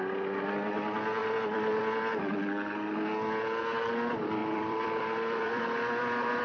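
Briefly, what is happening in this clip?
Racing motorcycle engine heard onboard under hard acceleration.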